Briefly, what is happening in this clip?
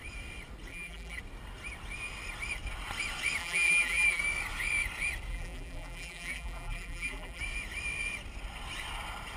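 High-pitched whine from a radio-controlled drift car's brushless electric motor, wavering up and down in short arches as the throttle changes.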